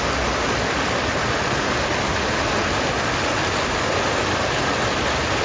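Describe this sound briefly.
Shallow rocky stream cascading over stones: a steady, even rush of water.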